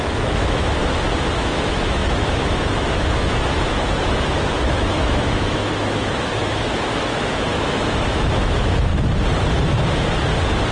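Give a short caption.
Water rushing steadily over a rocky sill, a constant loud noise.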